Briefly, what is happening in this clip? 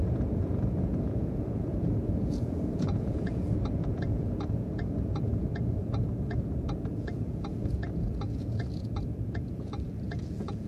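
Inside a moving car's cabin: a steady low rumble of tyres on the road and the engine running at cruising speed.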